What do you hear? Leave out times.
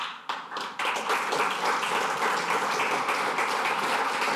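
A small audience applauding.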